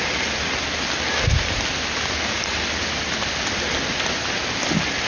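Steady rain falling, an even hiss, with a brief low thump a little under one and a half seconds in.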